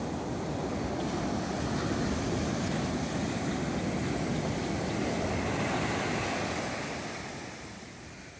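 Sea waves breaking and foam washing up a sandy beach. The surf swells through the middle and fades away near the end.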